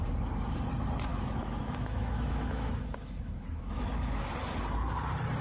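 Steady low engine and road rumble heard from inside a truck cab while driving in rain, with a few faint clicks.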